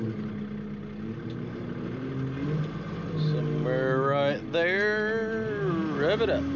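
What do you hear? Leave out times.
Off-road dump truck engine running from inside the cab while the bed is tipped to dump a load of logs, its pitch stepping up and down as it is revved under the hoist's load.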